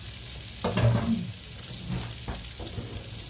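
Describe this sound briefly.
Beef steaks frying in butter in a frying pan: a steady sizzling hiss with occasional pops and clicks.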